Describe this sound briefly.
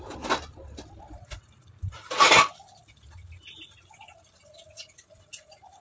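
Metal utensil scraping and clinking against steel cookware while masala is stirred.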